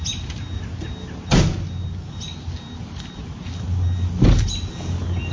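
A car's trunk lid slammed shut, a single sharp thump about a second in, followed about three seconds later by a second, slightly softer thump.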